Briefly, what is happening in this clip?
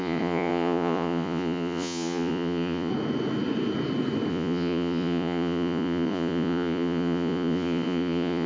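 Steady rumbling hum of a London Underground Victoria line 2009 Stock train standing at the platform with its doors open.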